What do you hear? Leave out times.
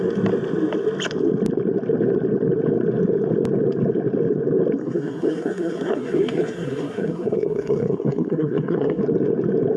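Underwater sound picked up by a waterproof compact camera on a scuba dive: a steady low rumble of water.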